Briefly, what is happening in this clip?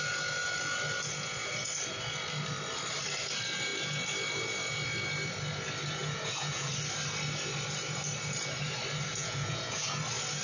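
Breadcrumb-coated vegetable seekh kababs sizzling steadily as they deep-fry in hot oil in a pan.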